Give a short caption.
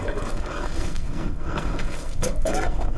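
Water splashed by the mugful from a plastic mug onto a muddy motorcycle and splattering onto concrete, with scooping from a metal pot and hand rubbing in between, in irregular splashes.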